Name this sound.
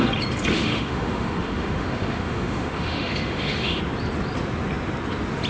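bird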